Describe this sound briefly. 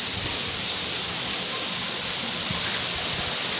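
Insects chirping steadily in a continuous high, rapidly pulsing chorus, with water being poured from a small pot onto bonsai pots.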